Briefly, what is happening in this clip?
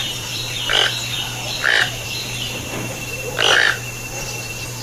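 Toucan calling.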